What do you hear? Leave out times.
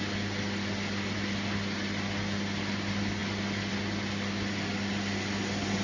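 Hotpoint front-loading washing machine running mid-cycle: a steady motor hum over a hiss of tumbling water and laundry.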